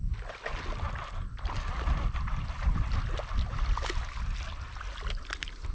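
Small largemouth bass splashing and thrashing at the water's surface as it is reeled in, with water sloshing and many short splashy crackles over a low rumble.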